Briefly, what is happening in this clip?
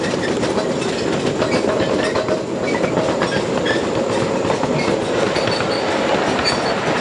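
Steel wheels of a ride-on live-steam scale train rolling along the track: a steady rumble with scattered clicks from the rail joints.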